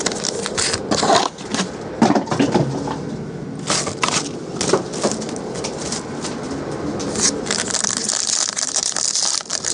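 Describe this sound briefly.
Plastic shrink-wrap crinkling as it is torn off a box of trading cards, with scattered sharp knocks as the box is handled.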